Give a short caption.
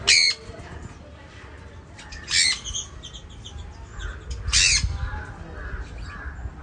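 Sun conures screeching.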